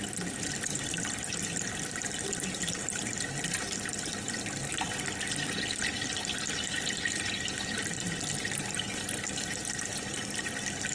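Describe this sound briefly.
Aquarium water bubbling steadily: a dense stream of air bubbles from an air stone breaking at the surface, a continuous fine splashing and trickling made of many tiny pops.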